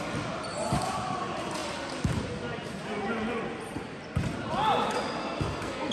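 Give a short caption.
Volleyball being played in a large sports hall.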